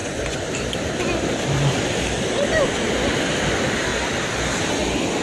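Small surf waves washing up a sandy beach, a steady rushing noise.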